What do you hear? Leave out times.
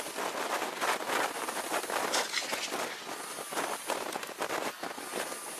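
Gusty wind buffeting the microphone.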